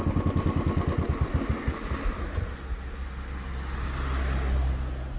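Royal Enfield Bullet 350's single-cylinder engine idling with an even thump, about ten beats a second. The beat fades out about two seconds in, leaving a steady low rumble.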